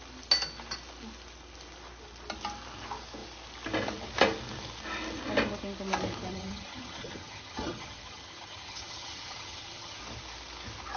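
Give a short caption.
Sliced beef sizzling in oil and sauce in a wok, with irregular clinks and scrapes of a metal spoon stirring against the pan.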